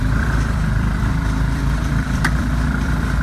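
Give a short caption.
Small ATV buggy engine running steadily, heard from on board while riding.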